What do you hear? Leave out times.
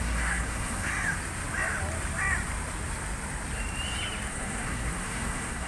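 Crow cawing: four harsh caws in quick succession, a pause.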